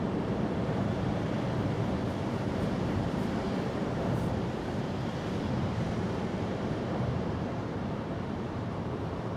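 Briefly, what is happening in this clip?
Steady outdoor background noise: an even, low rushing rumble with no distinct events.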